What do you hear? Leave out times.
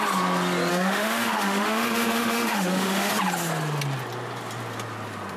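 Ford Sierra Cosworth's turbocharged 2.0-litre four-cylinder, heard from inside the cabin, revving hard and falling back again and again as the car is held in a drift, with tyres squealing.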